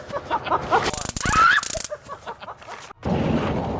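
A person giving short, rising yelps and shrieks, twice in the first two seconds, over a harsh crackling hiss. The sound cuts off sharply a little after three seconds, and a steady noisy outdoor background follows.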